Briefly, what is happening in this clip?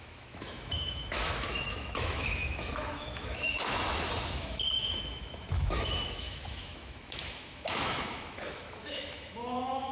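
Badminton play in a large gym: rackets striking shuttlecocks with sharp cracks and players' footsteps thudding on the wooden floor, with players calling out a few times.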